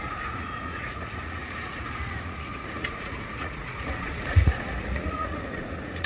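Longboard wheels rolling over asphalt with a steady rumble as several skaters ride downhill. There is a low thump about halfway, then a few sharp clicks and a person's short held call near the end.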